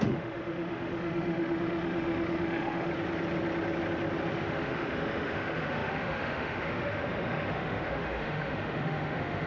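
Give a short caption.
Diesel semi-truck engines idling, a steady drone with a constant hum.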